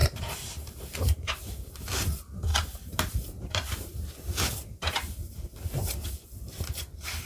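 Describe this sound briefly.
Hands kneading dough on a floured plastic cutting board: irregular soft thuds and rubbing scuffs as the dough is pressed, folded and pushed against the board.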